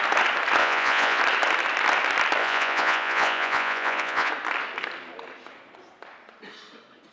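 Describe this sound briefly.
Audience applauding loudly in a large hall.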